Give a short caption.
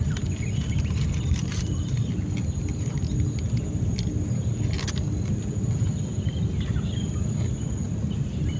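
Outdoor river ambience.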